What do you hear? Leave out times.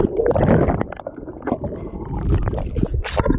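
Water sloshing and splashing around the camera at the surface.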